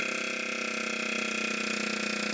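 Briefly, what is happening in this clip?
A few metal clicks and knocks.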